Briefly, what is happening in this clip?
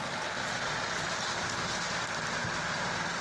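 Steady machine noise with a few faint clicks.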